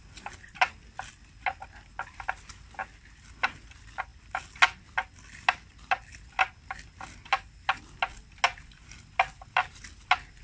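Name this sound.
water buffalo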